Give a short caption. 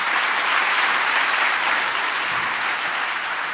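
A large audience applauding. The clapping starts suddenly and slowly eases off.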